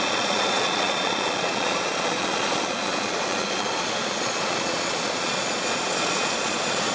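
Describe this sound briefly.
Jet aircraft engines and airflow heard from inside the cockpit on final approach: a steady rushing noise with a high whine.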